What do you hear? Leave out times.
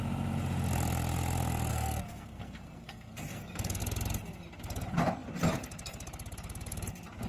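Mahindra 265 DI tractor's three-cylinder diesel engine running, its speed raised and eased several times as the hydraulic lift tips a loaded trailer.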